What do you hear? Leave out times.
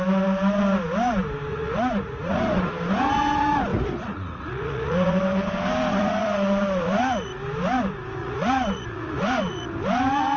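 FPV racing quadcopter's brushless motors and 3-blade props whining, the pitch swooping quickly up and down as the throttle is worked, with a few steadier stretches in between.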